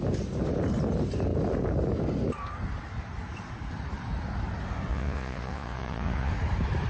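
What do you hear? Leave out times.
BMX bikes rolling over concrete sidewalk and street, with wind rumbling on the microphone and irregular knocks and rattles from the bikes throughout.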